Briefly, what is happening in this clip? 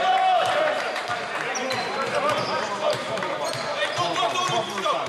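A basketball game on a hardwood court in a large indoor hall: the ball bounces, sneakers squeak briefly, and voices call out on and off.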